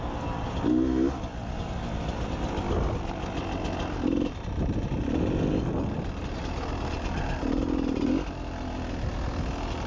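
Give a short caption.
Beta 300 RR two-stroke single-cylinder dirt bike engine under way, its pitch rising and falling again and again as the throttle is opened and rolled off.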